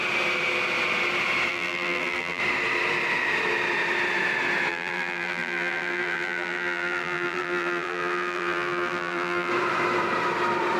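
Toyota Fortuner on a chassis dynamometer coasting down after a run: a loud whine from the spinning wheels, drivetrain and rollers falls slowly and steadily in pitch, over a constant hum.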